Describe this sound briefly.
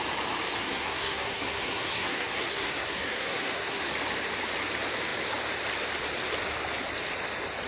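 Shallow river flowing fast over a bed of rounded stones: a steady, even rush of running water.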